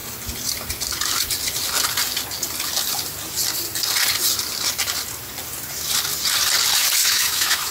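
Fig leaves rustling faintly: a scatter of soft crackles, with a brief louder rustle about four seconds in and a longer one near the end.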